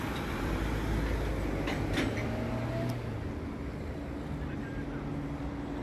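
Street traffic, with motor vehicle engines running steadily and a few short sharp clicks or knocks between about one and a half and three seconds in.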